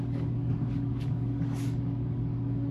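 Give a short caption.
Steady low mechanical hum, even in level throughout.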